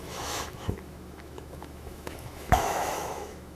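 Light handling sounds: a soft tick about half a second in, then a sharper click with a brief rustle a little under two and a half seconds in, among a few fainter ticks.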